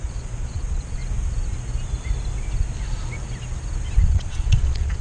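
Wind buffeting the microphone in an uneven low rumble, with a few faint ticks from about four seconds in.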